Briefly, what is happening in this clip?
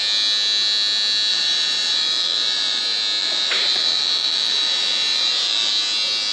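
Electric hair clippers running, a steady high-pitched buzz as they are worked over the hair of a mannequin head.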